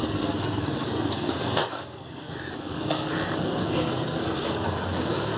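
Steady background noise of a butcher's shop, with one sharp knock about two seconds in.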